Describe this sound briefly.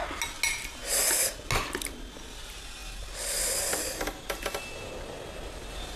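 Sharp sniffs and breaths through the nose, brought on by eating spicy noodles. Between them, a few light clicks come from a fork and spoon against a glass bowl as noodles are lifted.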